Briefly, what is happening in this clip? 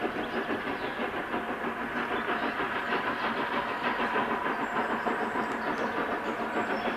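Steam locomotive working hard as it pulls a train away, a steady rhythmic chuffing of its exhaust heard from a distance.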